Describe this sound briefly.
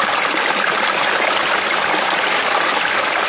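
Small spring creek running steadily, water trickling over rocks in a shallow cascade.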